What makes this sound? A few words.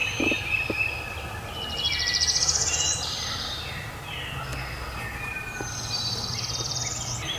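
wild turkey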